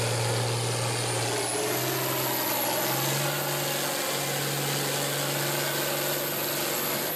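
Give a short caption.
Diesel farm tractor pulling a sled under full load, its engine running hard and steady.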